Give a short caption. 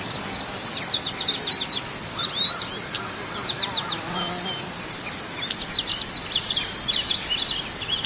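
Outdoor ambience of many small birds chirping in quick short rising calls over a steady high hiss.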